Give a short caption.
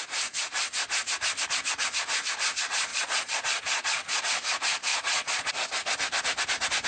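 Bristle brush scrubbing a sneaker's insole and its lathered upper in rapid, continuous back-and-forth strokes, with a few brief pauses.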